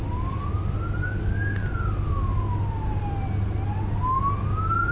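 Police car siren wailing, its pitch sliding slowly up and down, peaking about every three and a half seconds, over a steady low rumble of vehicles.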